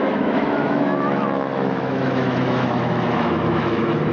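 Douglas DC-3 Dakota's twin radial piston engines and propellers passing overhead, a loud steady drone whose pitch falls slowly as the plane goes by.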